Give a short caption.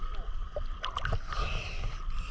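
Sea water sloshing and splashing around a camera held at the surface as a swimmer moves through calm water.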